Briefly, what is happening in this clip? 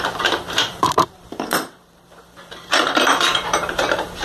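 Ratchet wrench clicking in quick runs as the motorcycle's 14 mm exhaust mounting bolts are undone, with scattered clinks of the tool against metal.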